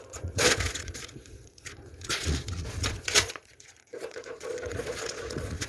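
Thin plastic water bottle crinkling and crackling as it is squeezed and handled, with sharp cracks about a second in and again past the middle, then steadier rustling.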